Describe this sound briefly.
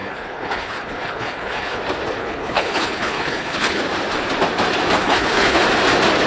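A passenger train hauled by an EU07 electric locomotive passes, its wheels clacking over the track in quick runs of clicks.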